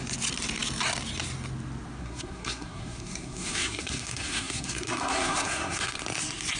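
Pokémon trading cards being handled and flipped through in the hands: soft scattered clicks and rustling of card stock as the cards slide over one another.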